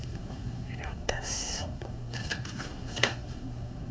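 Soft whispering about a second in, with faint paper handling and a couple of light taps close to the microphone.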